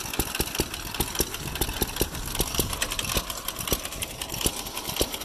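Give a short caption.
Ideal lawn mower's hit-and-miss engine running, sharp firing strokes coming at uneven spacing with coasting gaps between them.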